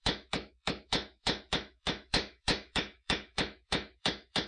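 A small hammer tapping the top of a short PVC pipe in an even series of sharp, ringing strikes, about three a second, driving the pipe down into sand.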